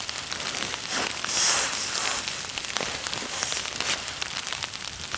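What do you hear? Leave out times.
Wood campfire crackling.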